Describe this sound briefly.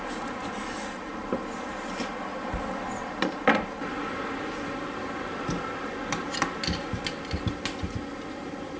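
A kitchen knife cutting a netted melon on a wooden cutting board: scattered knocks of the blade and melon against the board.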